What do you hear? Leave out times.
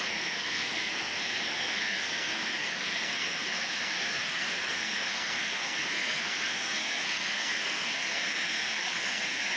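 Water pouring over a low weir: a loud, steady rushing without let-up.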